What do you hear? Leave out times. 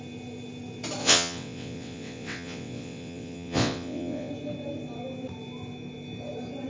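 Kitchen work sounds over a steady hum: a few soft pats of hands patting out rotla dough.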